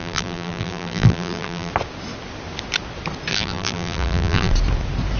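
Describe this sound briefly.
Metal clutch parts clinking and knocking as a motorcycle clutch basket, hub and holding tool are handled and fitted.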